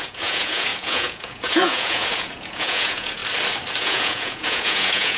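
A clear plastic bag crinkling in a run of irregular rustles as it is opened and handled.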